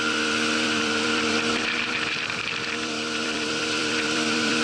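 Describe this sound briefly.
Boat motor running steadily.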